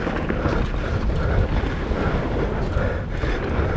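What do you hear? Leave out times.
Mountain bike ridden down a dirt trail: continuous rattling and clatter from the bike over rough ground, over a low rumble.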